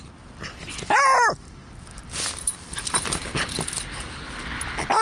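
Beagle barking in play: three short, high barks that rise and fall in pitch, one at the start, one about a second in and one near the end.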